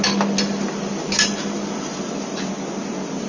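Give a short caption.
Sharp clicks and clinks of plastic and metal parts as a Canon iR6000 photocopier's paper pickup roller assembly is handled.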